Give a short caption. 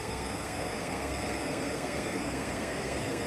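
Steady, unchanging drone of workshop machinery running, with no distinct knocks or strikes.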